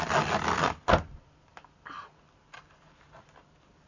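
Packaging being ripped open by hand: one loud tearing rip lasting just under a second, followed by a sharp snap, then a few faint rustles and taps.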